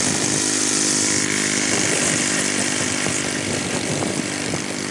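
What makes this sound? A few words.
lawn mower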